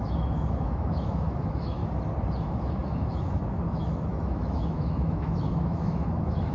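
Outdoor city ambience: a steady low rumble under a bird calling over and over, short high chirps that drop in pitch, about two a second.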